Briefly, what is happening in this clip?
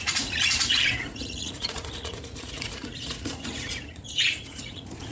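Budgerigars chirping and chattering in irregular bursts of short, high calls.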